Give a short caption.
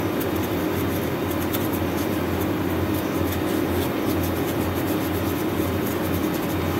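Cotton swab held in tweezers scrubbing the surface of a laptop motherboard around a chip: faint, scratchy rubbing over a steady low hum.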